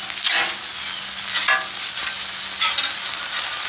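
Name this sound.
griddle sizzle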